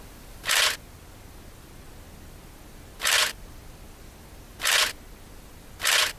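A single-lens reflex camera's shutter firing four times, each a short sharp click, unevenly spaced. A faint tick comes just before the first.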